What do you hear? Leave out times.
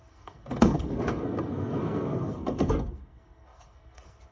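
Sliding side door of a 2015 VW Transporter camper van being opened: a sharp latch click.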